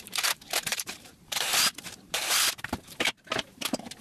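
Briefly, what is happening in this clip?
Scrapes and knocks of handling and marking thin plywood.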